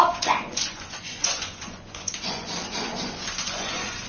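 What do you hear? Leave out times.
Clear plastic packaging crinkling and rustling in irregular sharp crackles as a card kit sheet is pulled out of its plastic sleeve and handled.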